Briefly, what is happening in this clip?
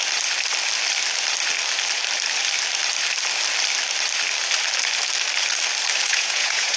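Rain falling steadily on a carpet of wet fallen leaves: a dense patter of small drop ticks over an even hiss.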